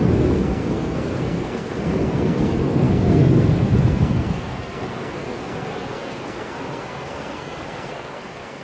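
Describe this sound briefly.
Thunderstorm: steady rain hiss.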